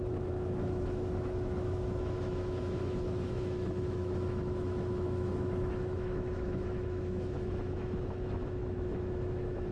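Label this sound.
outboard motor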